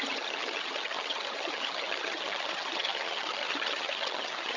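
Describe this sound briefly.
Steady rushing of flowing water, like a stream.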